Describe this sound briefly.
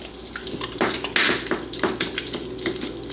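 Pembroke Welsh Corgi gnawing a buffalo rib.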